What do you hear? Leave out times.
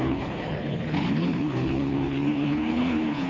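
Race quad's 450 cc single-cylinder four-stroke engine, heard from on board, revving hard and backing off over and over.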